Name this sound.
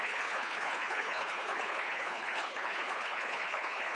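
applause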